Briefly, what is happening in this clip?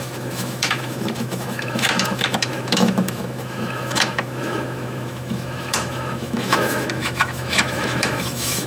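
Irregular metallic clicks and taps of nuts, washers and a hand wrench as mounting nuts are started and tightened, over a steady low hum.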